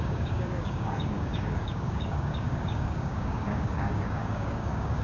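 A bird calling: a quick run of about nine short, high, falling chirps, roughly three a second, that stops about three seconds in. Under it is a steady low rumble and a faint, even high ticking.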